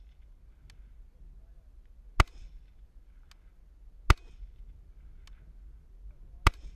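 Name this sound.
rifle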